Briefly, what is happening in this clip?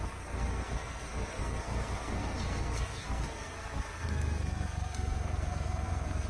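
Wind rumbling on the microphone over the steady hum of a small engine, heard from a moving motorbike.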